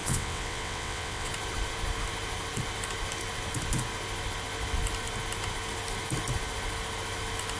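Scattered, irregular clicks from a computer keyboard and mouse over a steady background hum and hiss from the recording setup.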